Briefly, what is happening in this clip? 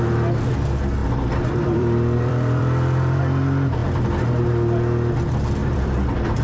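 Ford Fiesta Rally3's turbocharged three-cylinder engine driven hard, its revs climbing and dropping again and again, with a few short knocks now and then.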